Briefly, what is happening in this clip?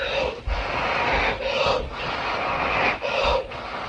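A person blowing hard by mouth onto wet acrylic pouring paint to push it out into a bloom.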